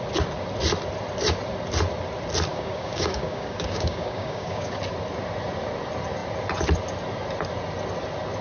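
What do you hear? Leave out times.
Chef's knife chopping fresh cilantro on a wooden cutting board.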